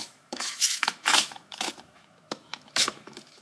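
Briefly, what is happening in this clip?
Small plastic packets crinkling and rustling as they are handled, in about a dozen short, irregular bursts.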